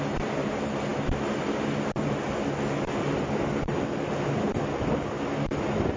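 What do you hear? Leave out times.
Steady, loud drone of the KC-130J Hercules's four turboprop engines heard inside its cargo hold, with several held steady tones.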